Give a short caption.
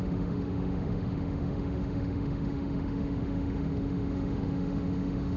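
Airbus A319 cabin noise on approach: steady jet engine drone and rushing air, heard from a window seat over the wing.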